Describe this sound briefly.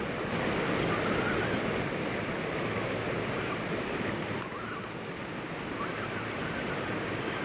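Shallow river rushing over rock ledges: a steady hiss of fast-moving water.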